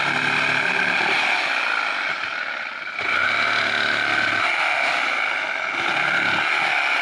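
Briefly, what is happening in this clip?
Handheld electric saw cutting through the dry frond bases of a date palm, its motor running in three long spells with short breaks between them.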